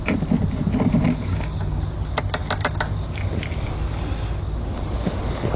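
Steady high-pitched insect drone, with a quick run of sharp clicks about two and a half seconds in as the plastic fuel cap is twisted off a Honda generator.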